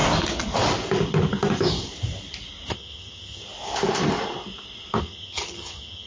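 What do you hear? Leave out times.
Handling noise from a tablet being worked on a desk.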